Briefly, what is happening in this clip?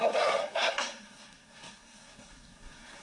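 Dishes and utensils clattering and scraping on plates and a pan in short, separate spells.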